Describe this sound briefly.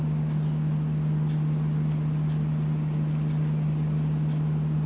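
A steady low hum that holds one pitch throughout, with a few faint soft ticks from the crochet hook and yarn being worked.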